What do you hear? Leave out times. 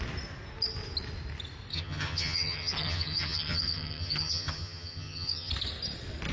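Basketball dribbled on a hardwood gym floor in quick, irregular bounces, with short high-pitched sneaker squeaks as the players cut and shuffle.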